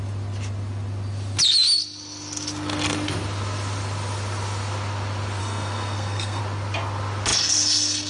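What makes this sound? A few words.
stud welder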